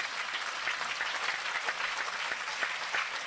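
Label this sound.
applause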